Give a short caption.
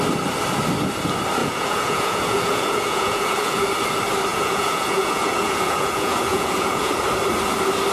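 A freight train's covered hopper wagons rolling past at speed: steady wheel-on-rail noise with a sustained whine that drifts slightly lower in pitch, and a few clicks of wheels over rail joints.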